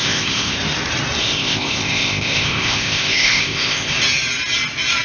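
Automatic pipe-welding arc crackling and hissing steadily as the welding head runs around a pipe joint, with a low machinery hum underneath.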